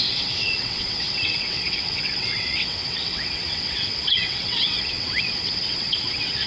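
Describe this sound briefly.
Steady high-pitched insect trill with short bird chirps and calls scattered throughout, a few of them louder.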